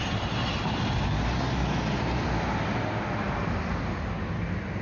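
Pickup truck driving past, its engine and tyre noise swelling to a peak about one and a half seconds in and then easing off.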